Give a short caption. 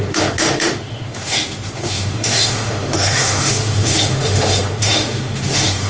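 A flat metal spatula scrapes and taps against a metal kadhai as peanuts, dried coconut slices, curry leaves and nuts are stirred and dry-roasted, with quick strokes throughout.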